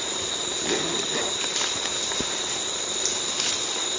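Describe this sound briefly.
Forest insects trilling on two steady high-pitched tones, with a few faint clicks and a soft rustle.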